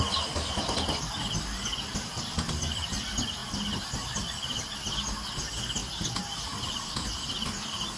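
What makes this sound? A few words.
insects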